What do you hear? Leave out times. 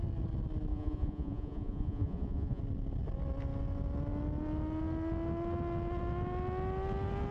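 Racing motorcycle engine at high revs under load, its pitch rising and falling with throttle and gear changes, with heavy wind noise on the on-board microphone.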